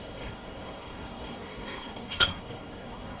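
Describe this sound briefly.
Eating at a table.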